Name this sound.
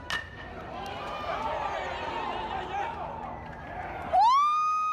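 cheering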